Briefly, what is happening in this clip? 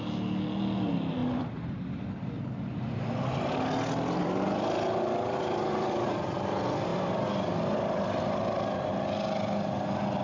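Lifted pickup mud trucks' engines running hard at high revs through a mud bog.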